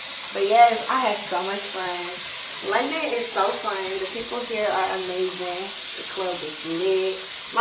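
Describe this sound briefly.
Indistinct, fairly quiet talking in short phrases over a steady hiss.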